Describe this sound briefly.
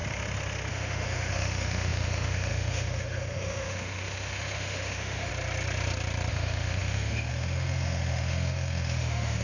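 Tractor diesel engine working under load as it pulls a disc implement through dry soil, running steadily with its note rising and falling a few times.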